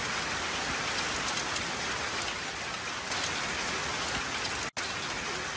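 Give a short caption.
Heavy rain pouring steadily onto pavement.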